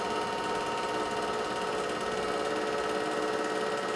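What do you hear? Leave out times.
8mm film projector running: a steady motor hum and whir with a light mechanical clatter, unchanging throughout.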